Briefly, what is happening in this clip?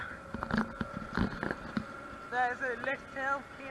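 Voices and clacks on a mine-train roller coaster.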